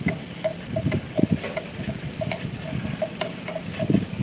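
Wind buffeting the microphone in uneven low gusts, with a faint short note repeating about three times a second.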